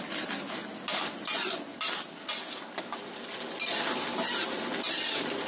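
Sambal chili paste sizzling in hot oil in a pan while it is stirred, the utensil scraping across the pan in irregular strokes over a steady frying hiss. The seasonings have just gone in and the paste is being stir-fried until mixed.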